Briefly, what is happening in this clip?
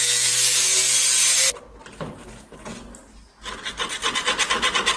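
Pneumatic air cutoff tool with a 3.5-inch abrasive disc cutting through rusted sheet-steel sill. Its whine dips and recovers in pitch as the disc bites into the metal.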